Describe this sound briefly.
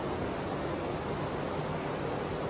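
Steady, even rushing noise with no distinct knocks, voices or pitched sounds.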